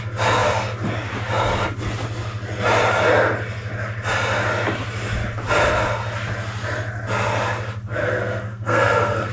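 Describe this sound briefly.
Hard, heavy breathing of grapplers exerting themselves, one breath after another in a steady run, over a constant low hum.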